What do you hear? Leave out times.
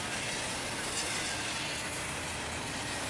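Double-stack intermodal well cars rolling past on steel wheels, a steady rumble of wheels on rail.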